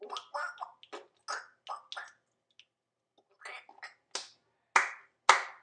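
A child making short wordless vocal noises, then three sharp knocks about half a second apart, the last two the loudest.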